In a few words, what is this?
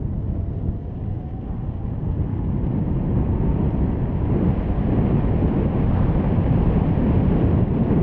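wind noise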